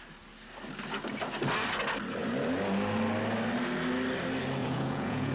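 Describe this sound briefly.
A motor vehicle engine revving and accelerating, its pitch rising.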